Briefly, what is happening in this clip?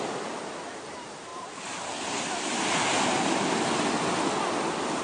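Sea surf breaking and washing up over sand.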